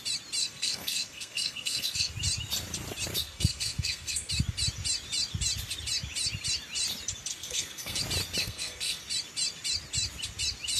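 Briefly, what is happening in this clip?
Small birds chirping rapidly and without pause.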